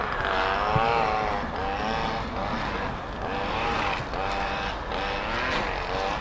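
Intercity train, a Class 82 driving van trailer with a Class 90 electric locomotive, approaching at speed on curved track. A wavering whine from wheels and rails rises and falls repeatedly over a steady rumble.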